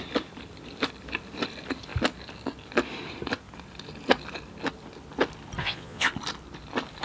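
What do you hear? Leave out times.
Close-miked chewing: a steady run of wet mouth clicks and smacks as thick cooked cuttlefish and rice are eaten.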